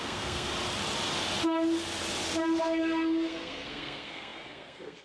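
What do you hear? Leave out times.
A touring coach's engine and tyre noise building as it draws near.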